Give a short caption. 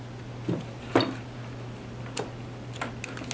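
Soldering iron tip and circuit board being worked at a solder joint: a handful of light metallic clicks and clinks.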